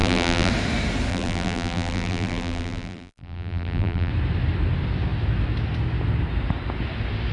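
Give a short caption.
Outdoor city ambience.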